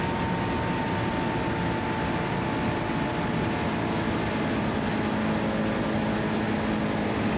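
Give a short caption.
Ducati Multistrada V2S's 937 cc Testastretta V-twin running at cruising speed under a steady rush of wind and road noise.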